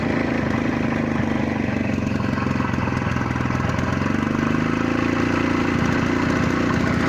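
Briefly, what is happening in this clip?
1974 Victa Sports 160cc two-stroke lawn mower engine running steadily.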